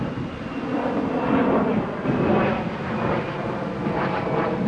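A steady engine drone that swells over the first couple of seconds and then holds.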